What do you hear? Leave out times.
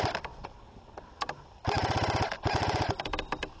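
Airsoft electric guns firing on full auto.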